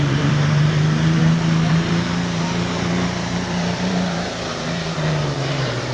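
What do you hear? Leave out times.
Heavy diesel super stock pulling tractor's engine running hard under the load of the sled.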